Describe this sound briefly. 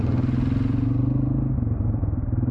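ATV engine running under way.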